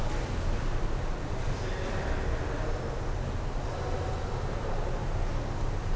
Light Travellers, Wilson Tunnel, Houston, Texas - James Turrell, The Light Inside, Wilson Tunnel, MFAH
Binaural: People walking through the underground tunnel that houses James Turrell's 'The Light Inside', and links the MFAH's two buildings.
Laughing, talking, footsteps, neon buzz, AC
CA14 omnis > Tascam DR100 MK2
TX, USA